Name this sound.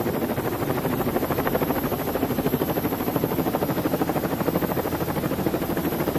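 helicopter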